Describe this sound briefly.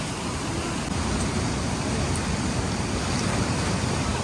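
Rushing water of a waterfall.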